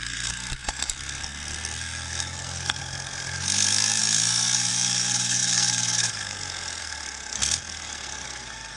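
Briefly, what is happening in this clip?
BVP (BMP-1) tracked infantry fighting vehicle's UTD-20 V6 diesel engine running and revving up and down again and again as it drives, heard from on top of the hull. Stretches of loud hiss come and go, with scattered sharp knocks.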